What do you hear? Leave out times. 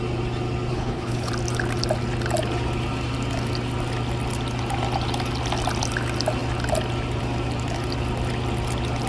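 Miniature model water pump switched on, its small electric motor humming steadily while water pours and splashes from the outlet pipe.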